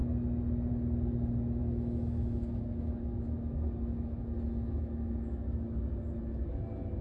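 Irisbus Agora L articulated bus running: a steady engine drone with a constant whining tone, easing slightly near the end.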